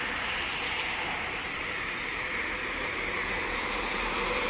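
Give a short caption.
A Newag Impuls multiple unit running past the platform. Its wheels rumble on the rails louder and louder as it draws near.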